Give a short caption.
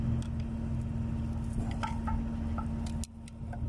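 Scattered light metallic clicks and scrapes of a screwdriver working in a bolt hole on a disc harrow's disc hub, cleaning out a damaged thread.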